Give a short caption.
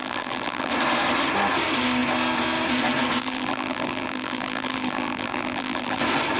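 3D printer's stepper motors whining as they move the print head and bed, in tones that keep changing pitch with each move, over the steady rush of its cooling fans.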